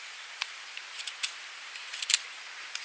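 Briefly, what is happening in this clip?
A knife splitting a green wooden rod lengthwise, giving irregular sharp cracks and clicks as the wood fibres part and the blade is worked along the split.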